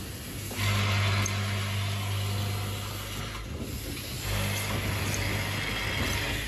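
Vibratory bowl feeder of a screw assembly machine humming steadily. It breaks off briefly a little past halfway, then resumes. A short burst of hiss joins in about half a second in.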